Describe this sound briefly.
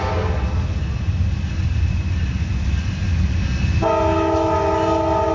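Amtrak Auto Train's GE P42DC Genesis diesel locomotives sounding their several-note horn in a series of long and short blasts as the train approaches: the grade-crossing signal, repeated for successive crossings.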